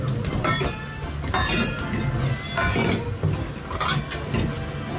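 Plates and a fork clinking and clattering as dishes are set out on a wooden table, a sharp clink with brief ringing every second or so.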